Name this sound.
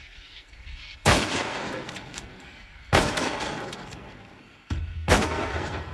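rifle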